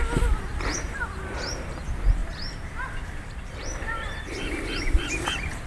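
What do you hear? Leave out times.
Outdoor nature sound: small birds chirping with many short, high, falling notes, and an insect buzzing.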